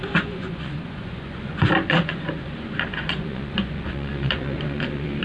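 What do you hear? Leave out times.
Light clicks and scratches of a coloured pencil on paper and of the paper being handled.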